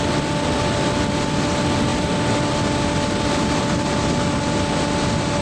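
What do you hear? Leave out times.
Onboard sound of a Skywalker FPV model plane in flight: a steady whine from its electric motor and propeller over a rush of air.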